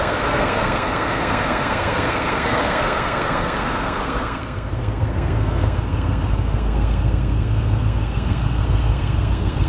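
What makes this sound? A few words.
train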